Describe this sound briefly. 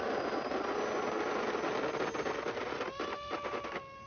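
Electric RC plane's brushless motor and pusher propeller throttling up for a takeoff run.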